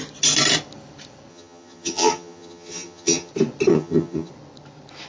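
A metal spoon clinks and scrapes against a glass canning jar, with a glass jar and dishes knocked and set down on a countertop; the loudest clatter comes about half a second in, then a run of lighter knocks a few seconds later.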